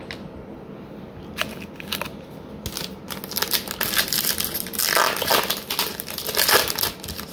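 A trading card pack wrapper being torn open and crinkled by hand, a run of crackles that starts sparse and grows dense and loudest in the second half.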